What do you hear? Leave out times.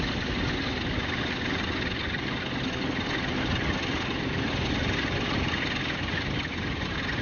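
Passenger train hauled by a 060-DA diesel-electric locomotive, heard from an open coach window while running along the track.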